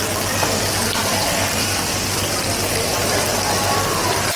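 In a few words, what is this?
sizzling meat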